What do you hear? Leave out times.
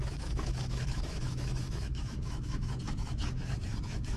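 Green abrasive scouring pad scrubbed back and forth over the flat gasket face of a Briggs & Stratton single-cylinder OHV cylinder head, a steady run of quick rasping strokes. The old gasket residue is being cleaned off the head before a new head gasket goes on.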